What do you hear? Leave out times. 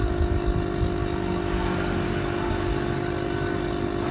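Aquarium air pump humming steadily, air bubbling up through the water of a goldfish bowl.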